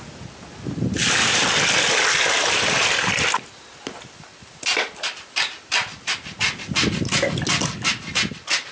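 Water poured from a five-gallon bucket into a post hole of concrete for about two seconds, stopping suddenly. Then an even run of sharp taps, about three a second, from a wooden stick jabbed down into the wet concrete around the post.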